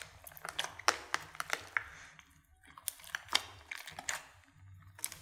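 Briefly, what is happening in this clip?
Clear slime studded with cubes of carved soap being squeezed and kneaded by hand, giving sticky crackles and wet clicks.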